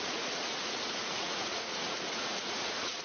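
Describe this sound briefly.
Steady rush of a forest stream: running water making an even, unbroken hiss.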